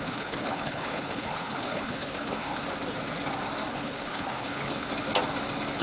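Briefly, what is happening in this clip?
Borewell drilling rig's engine running steadily at idle.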